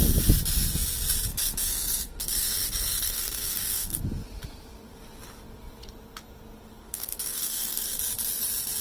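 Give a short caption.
Glass scorer's small metal wheel scoring straight lines across a sheet of glass, a steady high scratchy hiss. There are two passes.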